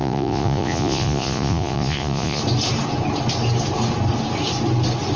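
Vijayalakshmi Smart 2-litre tilting table-top wet grinder running, a steady low motor hum with the wet churning of batter in its drum. It runs very silent, with no vibration at all.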